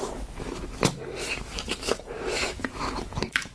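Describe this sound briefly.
Close-miked chewing of soft, creamy tiramisu cake, with a dense run of short, sharp mouth clicks and smacks.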